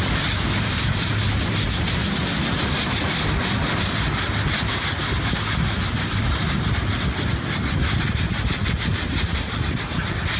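Hands rubbing damp sand into raw selvedge denim jeans: a continuous gritty scraping of sand against the fabric, made of many small scratchy strokes. This is the sand scrub that scuffs the denim to bring out fades and whiskers.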